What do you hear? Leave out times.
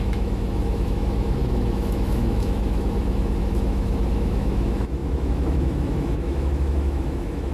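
Class 144 Pacer diesel railcar's underfloor engine heard from inside the carriage: a steady hum.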